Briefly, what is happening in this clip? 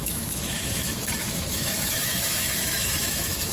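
Wind buffeting the microphone as a steady low rumble.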